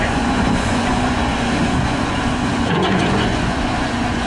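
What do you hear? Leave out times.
Working excavator's heavy diesel engine running steadily under load, its pitch wavering slightly.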